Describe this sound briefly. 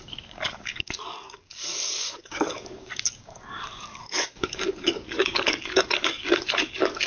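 Close-miked chewing, with crunchy bites and wet, sticky mouth sounds.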